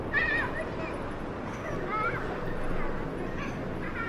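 Busy street background with several short, high, wavering calls a second or so apart, like a small dog whining and yipping.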